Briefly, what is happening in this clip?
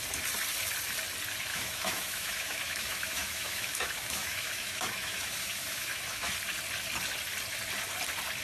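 Mortadella in a mayonnaise-ketchup sauce sizzling steadily in a nonstick pan while a spatula stirs it, with irregular clicks and scrapes of the spatula against the pan.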